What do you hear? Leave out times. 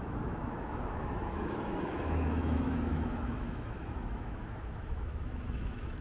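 Street traffic on a city avenue.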